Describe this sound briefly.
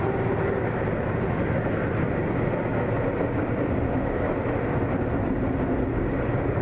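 Interior running noise of a Sendai City Subway Namboku Line 1000 series car under way between stations: a steady, loud rumble of wheels on rail, with a few faint steady tones.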